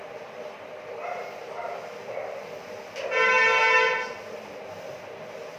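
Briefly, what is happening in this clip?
Two horn blasts.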